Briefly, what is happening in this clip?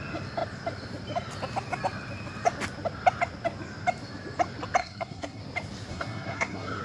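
Roosters and hens.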